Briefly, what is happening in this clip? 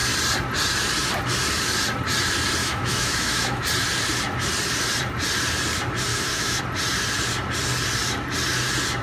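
Mutoh 1204 Plus wide-format inkjet printer printing.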